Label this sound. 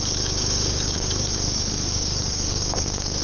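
insects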